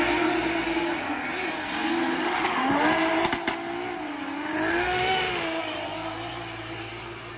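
Drift cars' engines revving on track, their pitch wavering up and down as the throttle works through the slides, with a few sharp clicks a little past the middle. The sound cuts off suddenly at the end.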